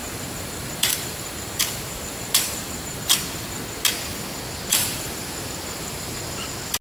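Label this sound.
chopping tool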